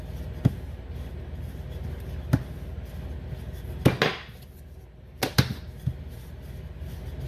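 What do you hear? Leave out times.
Wooden rolling pin rolled back and forth over puff pastry dough on a countertop, giving about ten irregular knocks and taps of wood on the counter, over a faint low hum.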